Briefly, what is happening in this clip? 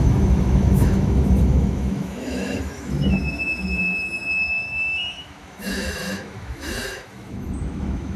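Hong Kong Light Rail Phase 4 light rail vehicle running past close by on curved track. Its wheels rumble low and squeal high and steady on the curve.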